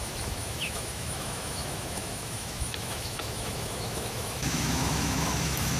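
Insects chirping in a fast, steady, high-pitched pulse, with a few faint ticks. About three-quarters of the way through it changes abruptly to a steadier high buzz over a low hum.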